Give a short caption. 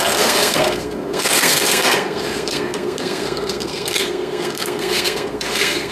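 Thin acetate plastic strip crinkling and rustling as it is peeled away from a frozen ice cream cake, in several short bursts.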